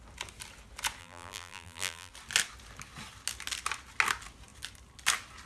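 Dry, brittle skin being cracked and peeled off dried luffa gourds by hand: an irregular series of crackles and crinkles.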